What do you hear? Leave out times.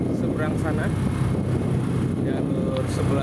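Engine and road noise from a vehicle driving along a road.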